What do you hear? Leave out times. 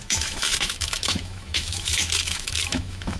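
Pieces of meat being cut up and handled by knife and hand: scattered sharp knocks and clicks mixed with tearing and crinkling noises.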